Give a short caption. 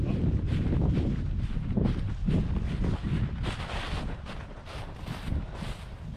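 Heavy rustling of footsteps pushing through tall dry grass.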